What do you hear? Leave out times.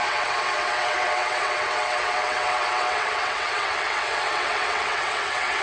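Steady, unbroken whirring noise of a running motor or power tool.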